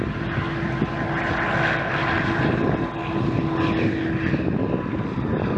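Electra hybrid-electric demonstrator aircraft with a row of wing-mounted electric propellers, running at takeoff power as it takes off and climbs: a steady propeller and motor drone. A single held tone rides on the drone for most of the time and fades out near the end.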